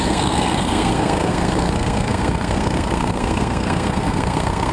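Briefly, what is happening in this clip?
Go-kart engine running at speed, its pitch rising and falling as the kart accelerates out of corners and slows into them, under a heavy rush of wind and track noise on the onboard microphone.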